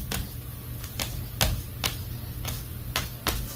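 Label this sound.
oil pastel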